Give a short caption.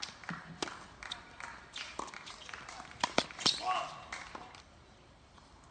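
Tennis balls struck by rackets and bouncing on a hard court.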